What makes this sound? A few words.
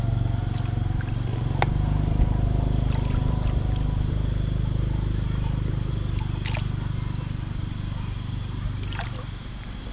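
water splashing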